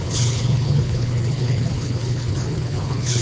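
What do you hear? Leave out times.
A steady low rumble like a running engine.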